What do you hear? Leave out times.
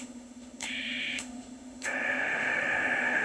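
Receiver hiss and band noise from an Icom HF transceiver's speaker. It changes character and cuts out briefly several times, in clusters of three short dropouts, as the radio is stepped from band to band.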